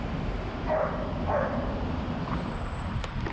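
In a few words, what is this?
dog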